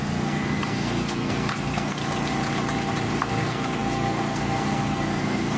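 An engine idling steadily, a low even hum with a few faint knocks over it.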